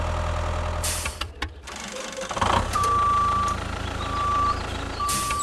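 Tractor engine running with a steady low hum, then three steady high-pitched beeps of a reversing alarm in the second half.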